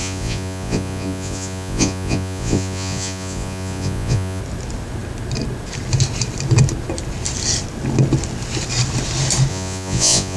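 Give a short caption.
Handling noise of a hand tool and small metal parts on a wooden table: scattered sharp clicks and knocks.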